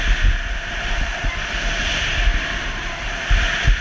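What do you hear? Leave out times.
Wind buffeting the skier's own camera microphone, over the steady hiss and scrape of skis on firm snow.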